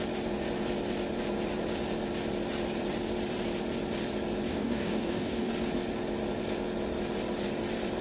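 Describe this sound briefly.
Air compressor running steadily under the hiss of a spray gun spraying textured orange-peel paint.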